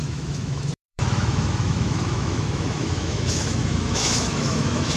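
Steady low outdoor rumble with hiss. It cuts out completely for a moment about a second in. A few bursts of higher hiss come near the end.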